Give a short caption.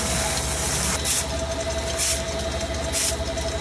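Steady machine hum with a faint whine.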